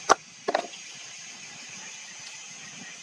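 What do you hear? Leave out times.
Sharp knocks of wood being worked with hand tools.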